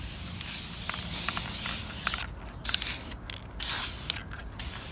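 Aerosol spray paint can hissing as paint is sprayed: one long spray of about two and a half seconds, then several shorter bursts with brief stops between them.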